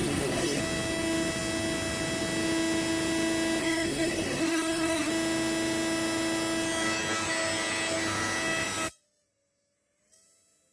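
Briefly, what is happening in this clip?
Analog 12 V-to-1200 V AC electric fishing machine running into electrodes in a bucket of water, sparking at an electrode tip: a loud, steady electrical buzz made of several fixed pitches.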